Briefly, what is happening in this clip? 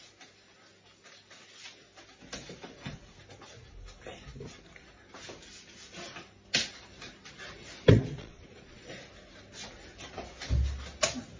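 Home haircut sounds: about twenty sharp, irregular clicks and snips from the cutting.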